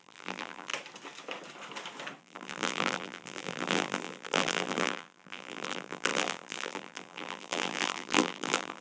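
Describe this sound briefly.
Brown paper bag crackling and rustling in irregular bursts as a dog noses and paws into it and a kitten scuffles inside.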